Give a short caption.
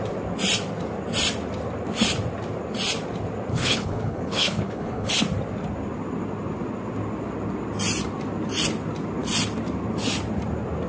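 Toy balloon pump being worked by hand.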